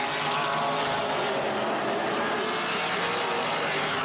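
Several vintage modified stock car engines racing around a short oval together, a loud, steady mix of engine notes rising and falling as the cars pass.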